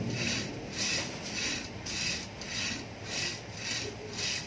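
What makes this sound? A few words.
exercise pulley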